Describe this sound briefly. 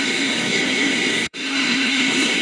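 A steady mechanical hum, like a small electric motor running.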